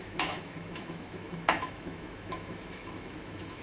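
Whole spices (star anise, cardamom, cloves) frying in hot ghee in an iron kadai, popping with two sharp cracks about a second apart, then a few faint ticks.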